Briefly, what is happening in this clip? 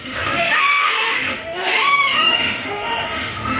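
Pigs squealing and grunting.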